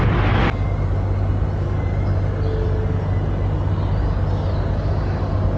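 EMD GT22 diesel locomotive approaching slowly, its engine a steady low drone. A loud rushing noise cuts off suddenly about half a second in.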